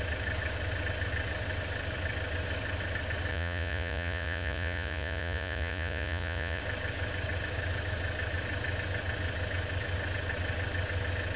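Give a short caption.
A four-wheel-drive's engine idling steadily, heard from inside the stationary vehicle: a constant low rumble with a faint steady whine above it.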